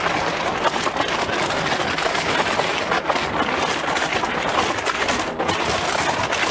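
Footsteps and rustling handling noise of someone walking with a handheld camera across an asphalt lot, heard as a steady dense crackling hiss with many small clicks.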